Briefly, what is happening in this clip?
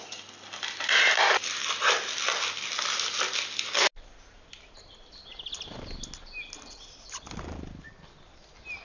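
Packaging being unpacked by hand in bursts: plastic wrap and packing tape crinkling and peeling, a utility knife slicing tape on a cardboard box, cardboard tearing open, and foil wrapping crinkling.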